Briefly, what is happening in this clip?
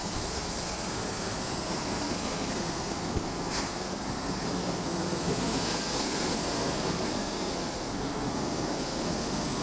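WashTec SoftCare 2 Pro rollover car wash in its brush wash: spinning side and roof brushes swishing over a car.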